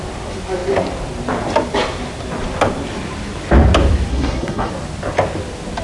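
Toggle light switches clicking as they are flipped one after another, about a dozen sharp clicks at uneven intervals. These are three-way (staircase) and intermediate switches controlling lamps from three places. A heavier thump comes about three and a half seconds in.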